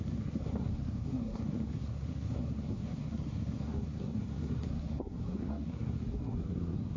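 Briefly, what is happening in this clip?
Motorcycle engine running at a steady pitch while riding off road.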